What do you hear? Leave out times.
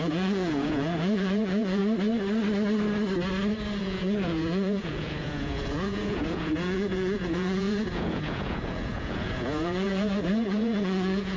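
GasGas 125cc two-stroke motocross engine at race speed, its pitch climbing and falling back over and over, with several short drops where the throttle is shut off.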